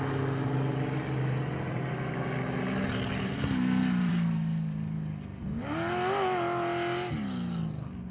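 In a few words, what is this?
race car engine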